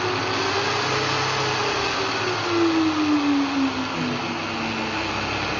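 720-watt angle grinder's motor running slowed through a 1000-watt speed regulator. Its whine rises in pitch for about a second and a half as the regulator knob is turned up, then falls back and settles lower and steady.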